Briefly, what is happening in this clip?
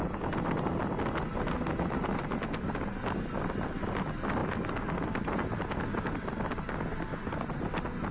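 Wind buffeting the microphone through an open car window, with crackles throughout, over the steady rumble of the car and its tyres on the road.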